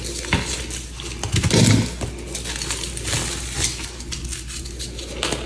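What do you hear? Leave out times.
Hands squeezing and crumbling soft reformed gym-chalk blocks into powder: dense, irregular dry crunches and crackles.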